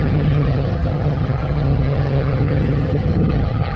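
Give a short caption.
Wind buffeting the microphone in gusts over a steady low engine drone, from a boat crossing choppy harbour water.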